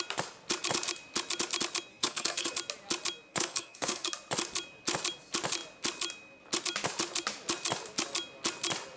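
Empire Resurrection paintball marker firing rapid strings of shots, about six a second, with short pauses between strings.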